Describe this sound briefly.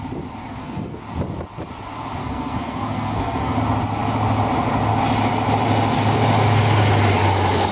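InterCity 125 High Speed Train passing close by.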